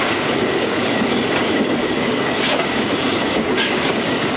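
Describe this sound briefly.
Steam locomotive and its train running at speed: a steady rushing noise with scattered clicks of wheels over rail joints.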